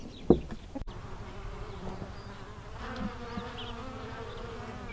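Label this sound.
honey bees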